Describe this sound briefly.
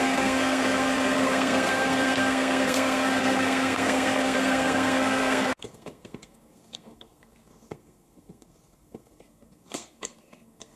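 TIG welding arc buzzing steadily while silicon bronze filler is brazed onto worn lathe chuck jaws.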